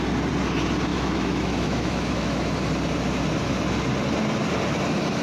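Laverda 3650 combine harvester running steadily at close range while its unloading auger pours threshed rice into a trailer. The deepest part of the rumble drops away about three and a half seconds in.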